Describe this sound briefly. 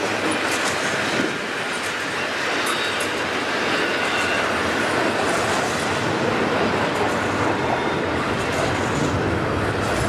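Cars of a long CN intermodal freight train rolling past.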